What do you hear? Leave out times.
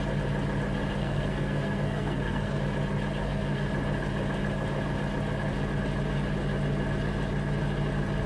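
Microwave oven running, a steady low electric hum.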